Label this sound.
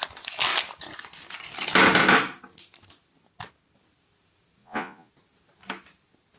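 plastic packaging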